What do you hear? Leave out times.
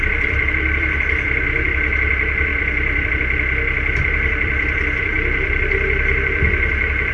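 New Holland T6050 tractor engine running steadily while pulling a plough, heard from inside the cab, with a constant high whine over a deep low rumble.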